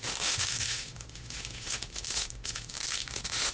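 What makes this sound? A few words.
card pack wrapper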